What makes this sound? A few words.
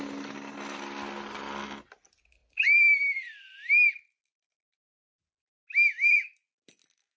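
model train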